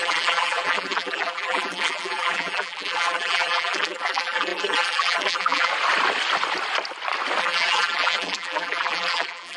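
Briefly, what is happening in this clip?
Water splashing and sloshing around a kayak under way, with frequent short splashes and knocks from the paddling.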